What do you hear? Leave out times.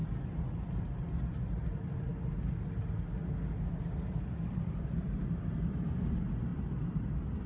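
Steady low rumble of a car travelling along a road, engine and tyre noise heard from inside the cabin.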